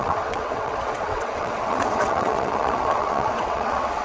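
Steady rushing noise of a bike ride on a paved path, wind and tyre noise, with a few faint clicks.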